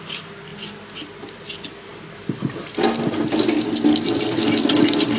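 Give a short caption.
Kitchen tap running, its stream splashing over root ginger held under it and into a stainless steel sink.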